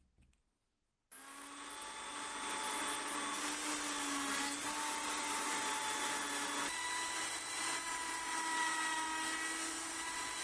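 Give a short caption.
Electric drill spinning a small steel part in its chuck while it is sanded with hand-held abrasive paper.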